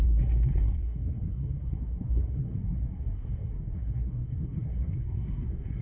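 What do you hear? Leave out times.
A car driving along a town street.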